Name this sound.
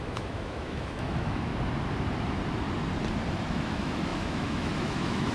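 waterfall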